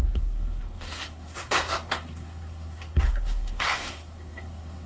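A steady low hum with a deep throb repeating about every three seconds, and brief rustling, hissing noises over it.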